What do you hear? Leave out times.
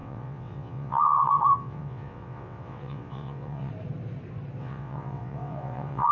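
Zebra dove (perkutut) cooing.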